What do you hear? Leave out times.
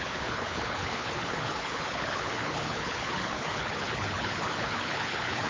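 Model train running along an overhead shelf track, its wheels on the metal rails making a steady rushing rumble that swells and eases a little as it moves.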